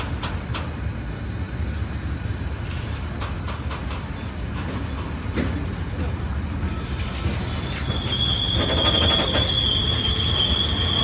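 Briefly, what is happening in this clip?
Long freight train of covered hopper wagons rolling past, its wheels clicking over the rail joints under a steady rumble.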